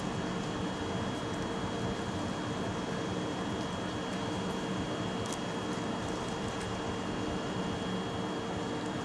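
Steady hum and whir of a standing train's onboard equipment, such as blowers or air conditioning, with a few constant tones and no change in level.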